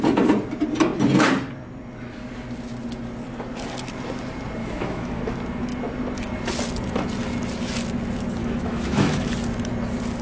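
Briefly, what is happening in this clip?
Coins clattering and jingling in several bursts as a vending machine's coin box is pulled and emptied into a zippered bank bag, over a steady low hum.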